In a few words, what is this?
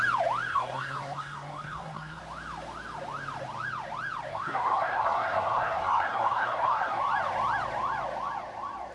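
fire engine siren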